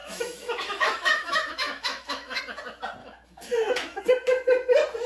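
Men laughing in rapid pulses. The laughter stops briefly about two and a half seconds in, then comes back louder.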